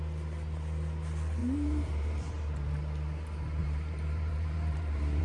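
A motor vehicle's engine idling close by: a steady low drone that holds the same pitch throughout. A brief short pitched sound is heard about two seconds in.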